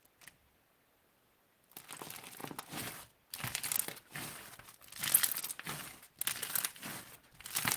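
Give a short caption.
Hands kneading and squeezing a thick crunchy slime with small beads mixed through it, giving dense, irregular crackling and crunching.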